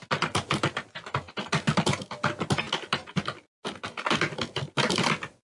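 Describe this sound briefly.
Fast touch-typing on a computer keyboard at about 60 words a minute.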